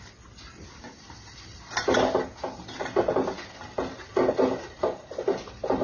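Banana-leaf parcel rustling and crinkling as a hand presses and arranges it in a steel pot. The rustles come in irregular strokes starting about one and a half seconds in.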